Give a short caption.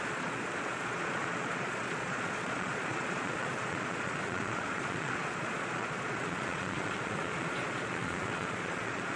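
A river in spate, fast muddy floodwater rushing past, making a loud, steady rush of water that does not let up.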